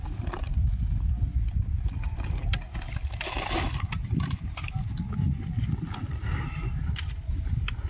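Irregular sharp knocks of a blade chopping sugarcane stalks into planting pieces, over a steady low rumble. About three seconds in comes a short rustle of a plastic sack being opened.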